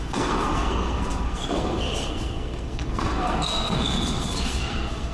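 Tennis ball bouncing on an indoor hard court, a handful of irregular thuds that ring on briefly in the hall, with short high squeaks of shoes on the court surface.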